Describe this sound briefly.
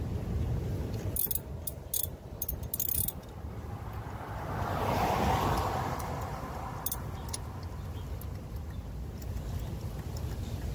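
Hand tools and plastic coil connectors clicking and clinking during work on an engine's ignition coils.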